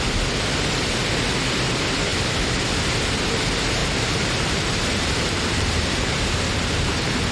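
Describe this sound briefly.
Wind blowing as a dense, steady rush with no gusting breaks, its higher hiss swelling and easing slowly.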